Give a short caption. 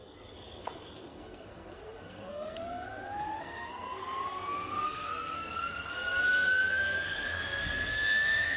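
Kaman K-MAX helicopter's turboshaft engine starting up.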